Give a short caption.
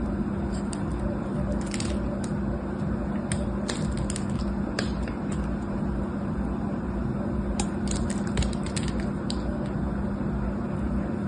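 Utility knife blade shaving thin slices off a bar of soap: scattered short crackles and scrapes as the blade cuts through. A steady low hum runs underneath.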